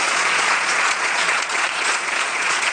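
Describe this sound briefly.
An audience applauding: dense, steady clapping from many people that starts abruptly and keeps going.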